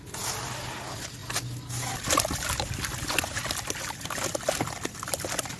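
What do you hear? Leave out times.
Hands crumbling and squeezing damp sand-cement mix in a plastic tub.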